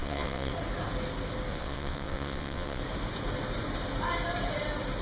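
Steady rushing wind across an open ship deck, buffeting the microphone, with faint distant voices.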